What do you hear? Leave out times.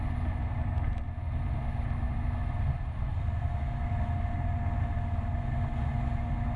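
Kymco Citycom S 300i scooter's single-cylinder engine running at a steady cruising speed while riding, with a steady hum and a heavy low rumble of road and wind noise on the scooter-mounted camera.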